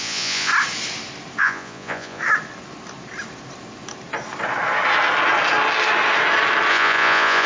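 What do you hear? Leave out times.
Torque wrench working on a milling chuck's clamping sleeve.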